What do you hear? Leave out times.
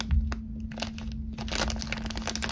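Thin clear plastic bag crinkling in a quick run of crackles as fingers pull it open and handle the small pieces inside.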